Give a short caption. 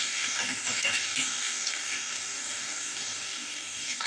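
French fries frying in hot oil in a stainless steel pot, a steady sizzle.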